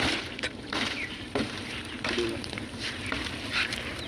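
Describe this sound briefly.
Fire of dry palm fronds burning.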